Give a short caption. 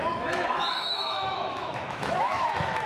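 Voices of players and spectators chattering and calling out across a gym, with a basketball bouncing on the hardwood court.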